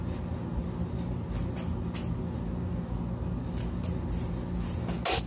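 Light scraping and ticking from a hand-held tube being handled, then a sharp knock about five seconds in as the tube is set down in a plastic tub, over a steady low hum.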